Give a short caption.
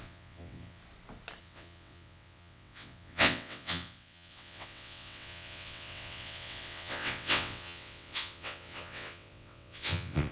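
A 1957 Seeburg jukebox's Select-O-Matic mechanism selecting and loading a record.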